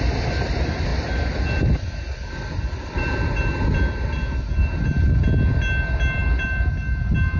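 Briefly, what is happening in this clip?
Railroad crossing warning bell ringing in a steady pulsing rhythm as the crossing gates rise. Under it.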